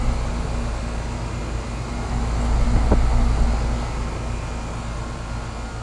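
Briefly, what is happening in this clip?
A 2004 Goodman 3.5-ton heat pump condensing unit running in cooling mode, with its compressor and fan giving a steady low hum.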